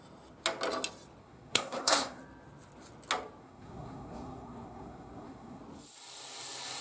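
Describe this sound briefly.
Steel plates clinking on a steel table.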